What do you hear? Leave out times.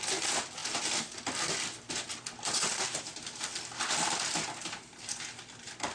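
Clear plastic stretch wrap on a cardboard box crinkling and tearing as a pocket knife cuts it and hands pull it apart, in irregular bursts.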